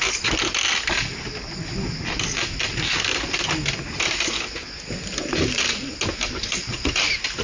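Night-time rainforest insect chorus: a steady high-pitched ringing from night insects, broken by irregular close rustles and clicks, the loudest about half a second in.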